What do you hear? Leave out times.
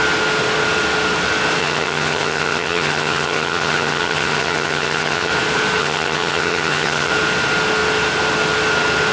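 Steady mechanical hum and whine of running Francis turbines, over the rush of turbine discharge water churning out of the draft tubes.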